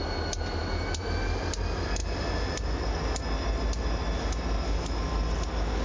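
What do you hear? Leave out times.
Two CP SD40-2 diesel-electric locomotives, each with an EMD 645 sixteen-cylinder engine, working under load as they pull a freight train away and pass close by. The rumble grows steadily louder.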